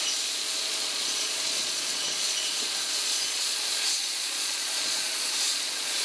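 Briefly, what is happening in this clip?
Tractor-mounted McConnel circular-saw hedge and branch cutter, its blades spinning steadily and sawing through branches, with the tractor's engine running under it.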